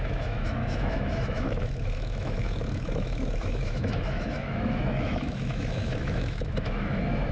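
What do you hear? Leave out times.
Steady rumble of wind buffeting an action camera's microphone while knobby mountain-bike tyres roll over a rocky dirt trail.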